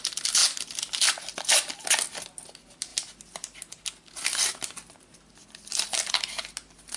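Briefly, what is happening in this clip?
A Panini Adrenalyn XL trading-card packet being torn open and crinkled in the hands: irregular bursts of crackling wrapper rustle, with brief pauses between handfuls.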